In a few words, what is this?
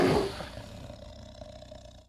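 roar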